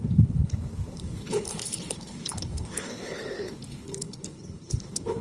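Metal tags and clip on a small dog's collar jingling while dogs sniff and shuffle on gravel, with soft crunching scuffs that cluster near the start and again at the end.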